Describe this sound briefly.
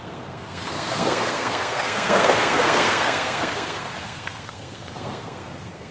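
Ocean surf.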